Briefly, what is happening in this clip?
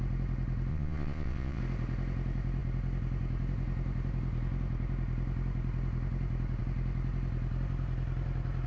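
Sport-bike engine running steadily at a constant pitch, with no revving.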